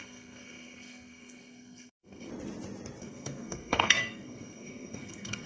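Kitchen handling sounds on a worktable while ravioli dough is worked: a faint steady hum at first, then, after a brief break in the sound, rustling and handling with one sharp, briefly ringing clink about three and a half seconds in.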